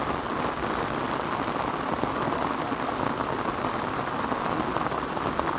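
Pouring rain falling steadily on a flooded road, a dense, even hiss of drops with no let-up.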